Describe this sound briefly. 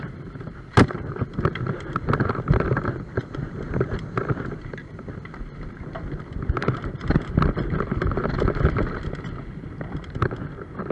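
Mountain bike running fast down a dirt forest trail: tyres rolling and crunching over dirt and leaves, the bike rattling with frequent knocks over bumps, and wind on the microphone.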